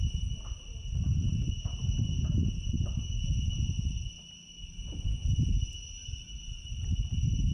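Insects droning, a continuous high whistle that holds one steady pitch, over an uneven low rumble.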